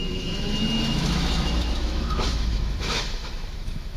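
Road vehicle running with a steady low rumble, and two short sharp noises about two and a half and three seconds in.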